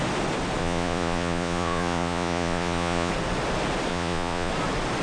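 Steady rushing jet noise from an A-10 Thunderbolt II's twin turbofan engines as it flies overhead.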